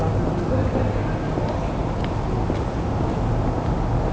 Berlin: Vermessungspunkt Friedel- / Pflügerstraße - Klangvermessung Kreuzkölln ::: 24.06.2010 ::: 01:39